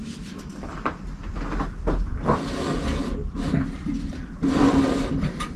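The band wheel of a Woodland Mills HM130MAX bandsaw mill being turned by hand, with a few sharp clicks and two rough rubbing, grinding stretches, each about a second long, about halfway through and near the end. The wheel turns hard, a sign that something in the mill is binding.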